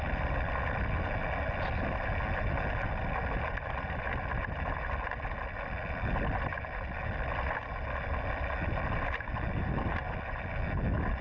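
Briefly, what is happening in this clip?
Downhill mountain bike ridden fast over a dirt trail, heard from a camera mounted on the frame: continuous wind rush and tyre rumble, with frequent knocks and jolts from the bike over bumps.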